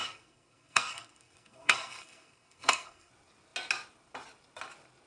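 Cooking utensil scraping and knocking against a stainless-steel pan as diced pork is stirred, about one stroke a second.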